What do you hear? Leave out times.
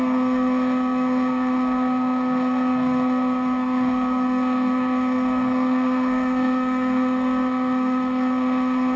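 Electric motor and pusher propeller of a Bixler foam RC plane droning at steady cruise throttle, picked up by a camera on the plane.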